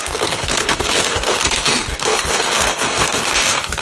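Inflated 260Q chrome latex balloons being pinched and twisted together by hand: latex rubbing on latex in a dense, irregular run of creaks and scrapes.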